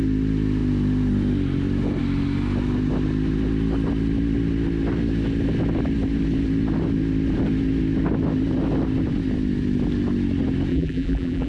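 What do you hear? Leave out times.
Kawasaki Z750 inline-four engine running at low revs through an Akrapovic exhaust with its dB killer removed, the revs wavering with small throttle changes at walking-pace speed.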